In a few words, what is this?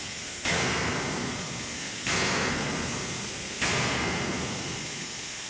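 forging hammer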